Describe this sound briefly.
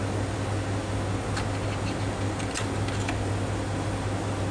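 Steady fan or air-conditioning hum with a low drone. A few faint clicks come from small screws being fitted by hand into the instrument's metal magnet gripper.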